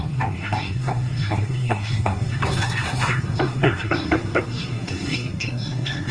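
Caged Chinese hwamei calling: a run of short, low, clicky notes, then from a bit past halfway a quick, even series of short high chips. A steady low hum lies underneath.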